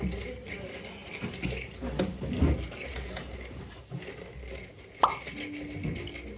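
Close-up eating sounds: biting and chewing soft, chewy grilled rice dumplings (dango) off a skewer, with small wet mouth sounds, and a single sharp click about five seconds in.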